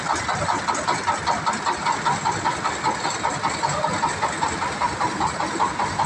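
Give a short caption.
Engine of a mobile rice mill (selep padi) running steadily with a fast, regular pulsing beat, driving the belt-driven huller machinery.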